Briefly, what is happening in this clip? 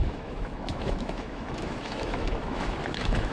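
Footsteps and cracking twigs and brush as someone pushes through dense scrub. Several sharp snaps stand out over steady background noise.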